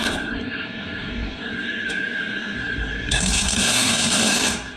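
Lincoln Easy-MIG 140 MIG welding arc crackling in short stitch welds on thin sheet metal. One weld cuts off just after the start, and a second runs for about a second and a half from about three seconds in. A faint steady high tone continues underneath.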